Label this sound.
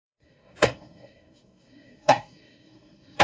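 hammer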